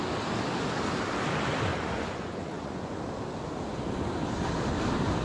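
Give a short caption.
Ocean surf breaking on a beach.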